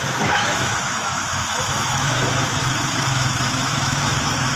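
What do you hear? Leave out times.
Vehicle engines running in street traffic.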